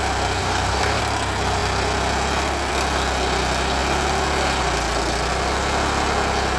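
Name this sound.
tractor engine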